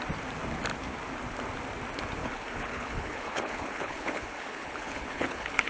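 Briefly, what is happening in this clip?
Bicycle tyres hissing steadily on wet asphalt as the bike rolls along, with a few light clicks scattered through.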